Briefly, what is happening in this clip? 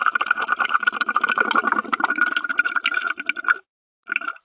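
Underwater ambience from a submerged camera.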